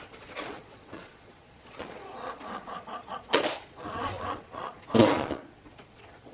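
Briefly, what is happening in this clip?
Dry feed poured from a sack into a galvanized metal can.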